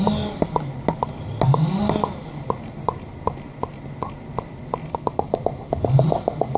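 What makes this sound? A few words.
tapping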